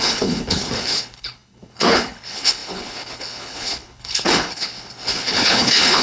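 Kitchen handling noises: two sharp knocks a little over two seconds apart as dishes are moved about on the counter, then a short stretch of handling clatter near the end.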